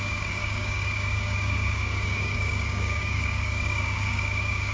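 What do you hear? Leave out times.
Steady machine hum.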